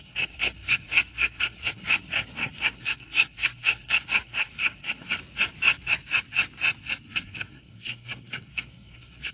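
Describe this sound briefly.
An animal calling.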